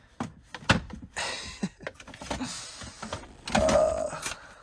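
Knocks, clicks and scraping as a long snow brush is pushed and shifted into a plastic under-seat storage tray, with a sharp knock about a second in and a short squeak about four seconds in.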